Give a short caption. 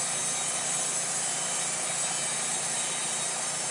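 Wood-Mizer LT40 portable band sawmill running under load, its band blade cutting lengthwise through a reclaimed Douglas fir piling: a steady engine note under the continuous rasp of the blade in the wood.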